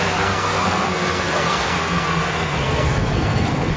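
Steady drone of Ministox stock car engines running, its note dropping a little about three seconds in, with spectators' voices over it.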